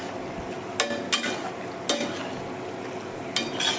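A metal slotted spatula stirs and tosses macaroni pasta in a steel kadhai, scraping and clinking against the pan about once a second. A light sizzle of the pasta frying runs underneath.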